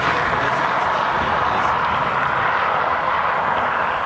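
A car driving on the asphalt road: a steady rush of tyre and engine noise.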